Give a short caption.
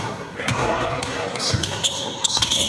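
Basketball game on a hardwood gym floor: the ball bouncing and players shouting to each other, echoing in a large hall.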